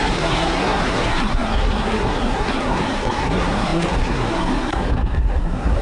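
Wind rumbling on the microphone over a steady drone of boat engines and the wash of water.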